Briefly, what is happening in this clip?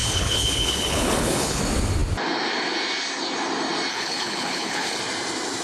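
Jet engines of an Airbus A321 airliner on low final approach, passing close overhead: a loud rush with high engine whines that slide slightly lower.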